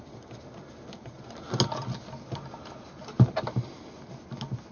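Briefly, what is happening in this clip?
Light clicks and clinks of a hex driver, small screws and metal parts being handled while a shock absorber is screwed onto an RC crawler's axle: scattered single clicks.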